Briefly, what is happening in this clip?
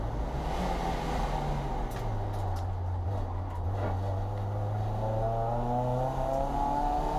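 Renault Twingo sprint car's engine heard from inside the caged cabin under hard acceleration. Its pitch climbs in several long pulls and falls back sharply between them as the driver lifts and changes gear.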